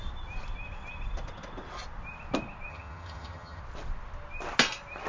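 A few sharp knocks and clatters of gear being lifted out of a pickup truck bed, the largest near the start, about two and a half seconds in and about four and a half seconds in. Short, repeated bird chirps and a low rumble run underneath.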